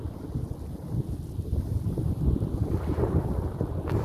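Wind buffeting the phone's microphone: an uneven, gusty low rumble.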